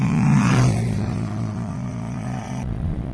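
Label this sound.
motorcycle engine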